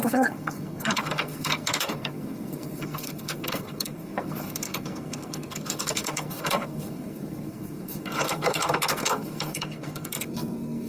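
Light metallic clicks and rattles from bolts and a steel air-spring bracket being handled and fitted by hand to a pickup's frame rail, coming in three short clusters.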